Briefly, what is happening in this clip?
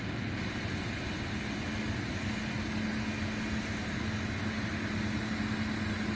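Regional diesel railcar train pulling out past the platform.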